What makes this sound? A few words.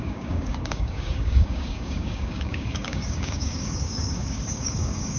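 insect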